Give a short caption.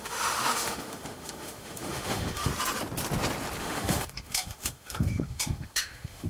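Hand chain hoist being pulled to lift a heavy three-phase electric motor: chain rattling through the hoist with a ratcheting clatter, in long stretches of pulling broken by a few short pauses.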